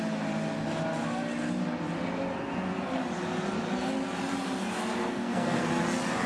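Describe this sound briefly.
Several banger racing car engines running and revving at once, their pitches rising and falling over each other.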